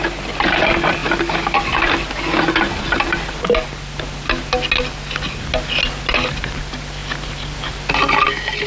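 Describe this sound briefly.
Irregular light knocks and clicks of bamboo tubes being handled and tapped against stone, with no steady beat yet.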